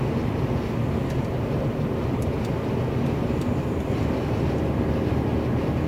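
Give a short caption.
Steady road and tyre noise with a low engine hum from a car cruising at motorway speed, heard from inside the cabin.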